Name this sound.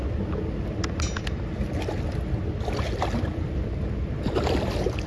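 fish splashing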